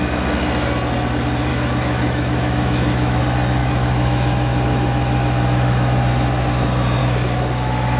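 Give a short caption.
John Deere 997 Z-Trak mower's Yanmar 1.33 L three-cylinder diesel engine running steadily.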